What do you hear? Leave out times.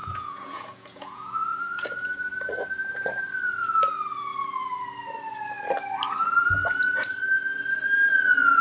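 Emergency-vehicle sirens wailing outside.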